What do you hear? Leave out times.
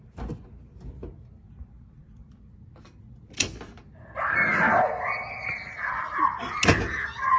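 A hand slapping into a face with a loud cry. After a quiet stretch come sharp clicks of circuit breaker switches.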